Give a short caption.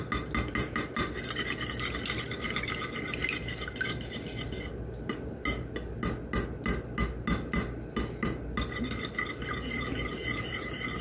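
Wire whisk beating eggs in a glass dish.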